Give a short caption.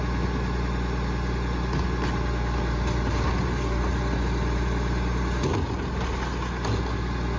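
Labrie Expert side-loader garbage truck idling steadily on its diesel engine while its cart tippers flip wheeled plastic trash carts into the hopper. Carts clatter and thump against the tipper and the body, with two sharp knocks in the later part.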